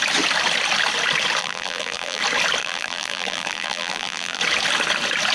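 Small forest stream trickling steadily, water spilling over mossy rocks into a pool.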